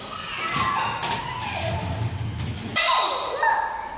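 Footsteps thudding on a wooden walkway, a low uneven rumble lasting about two seconds, with children's voices over it.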